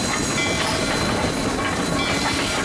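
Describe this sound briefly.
Passenger coaches rolling past close by, steel wheels clattering over rail joints. After a brief quieter gap the train is heard again: a steam locomotive hauling its coaches along the line.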